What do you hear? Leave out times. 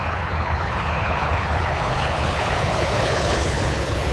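Two coupled TGV Duplex double-deck high-speed trainsets passing at speed: a loud, steady rush of wheels on rail and air, with faint whining tones slowly falling in pitch as the train goes by.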